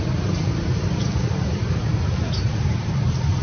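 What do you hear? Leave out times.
Steady low rumble of vehicle traffic that slowly fades.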